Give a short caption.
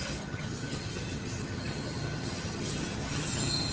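Double-stack container freight train rolling past, its steel wheels rumbling and squealing on the rails, with a thin steady high-pitched squeal over the noise of the cars.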